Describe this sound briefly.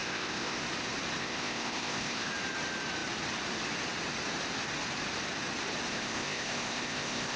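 Steady rushing roar of Brooks Falls, the Brooks River pouring over a low rock ledge in white water.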